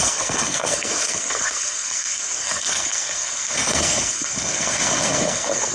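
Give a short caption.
Scattered rustles and light knocks.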